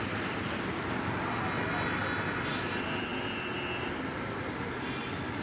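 Steady road traffic noise on a busy city street, with engines of passing auto-rickshaws and vans, and voices of people nearby.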